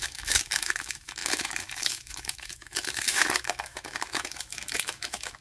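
Clear plastic wrapper of a trading-card pack crinkling and tearing as it is pulled off the stack of cards by hand, a dense, irregular crackle.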